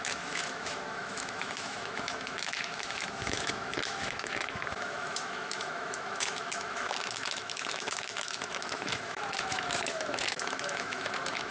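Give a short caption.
Plastic food packaging crinkling and rustling as a self-heating hot pot kit is unwrapped, with small foil and plastic sachets torn open and squeezed out.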